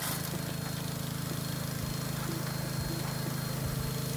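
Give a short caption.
Small gasoline engine driving a water pump, running steadily at constant speed, with water spraying from the spray bars and rushing through a sluice box.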